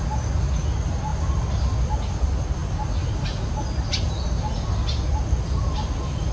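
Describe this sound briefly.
Insects trilling steadily at a high pitch over a low rumble, with scattered clicks and a few short bird chirps.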